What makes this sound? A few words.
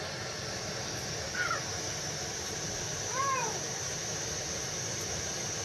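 cat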